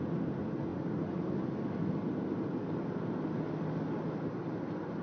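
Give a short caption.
Car driving in city traffic, heard from on board: steady engine and tyre noise.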